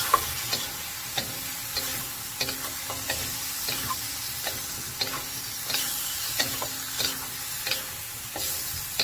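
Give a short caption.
Squid and shrimp hitting a hot wok of saucy noodles set off a sizzle.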